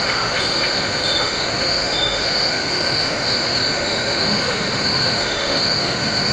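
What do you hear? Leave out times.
Crickets chirping in a steady high-pitched chorus.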